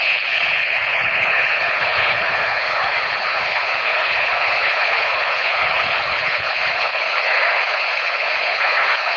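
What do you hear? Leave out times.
Midland handheld weather radio's speaker hissing with steady static, the station barely received through a weak signal. The hiss starts abruptly and stays even.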